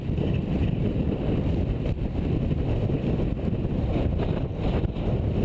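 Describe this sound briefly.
Wind buffeting the microphone of a camera mounted on a road bike riding in a pack: a loud, steady low rumble.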